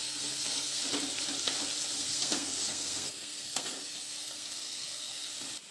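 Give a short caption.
Bottle gourd halwa sizzling in ghee in a nonstick pan while a spatula stirs it, with several scraping strokes across the pan.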